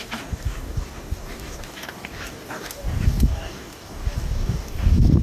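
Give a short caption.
Two small curly-coated dogs play-fighting.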